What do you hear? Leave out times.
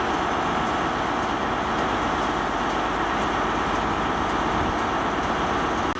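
Diesel multiple-unit trains running and moving through a railway station, with voices on the platform.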